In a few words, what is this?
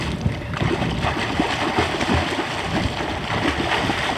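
splashing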